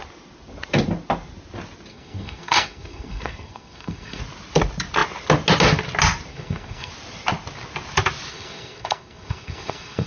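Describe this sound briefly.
Flat microfiber mop worked over a hardwood floor and along the baseboards: irregular clicks and knocks from the mop head, its swivel joint and the head bumping the baseboard.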